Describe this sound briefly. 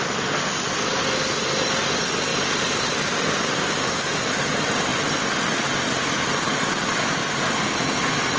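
Demolition-site machinery noise.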